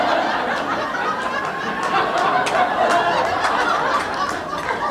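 Comedy club audience laughing at a punchline: a sustained wave of crowd laughter that eases slightly toward the end.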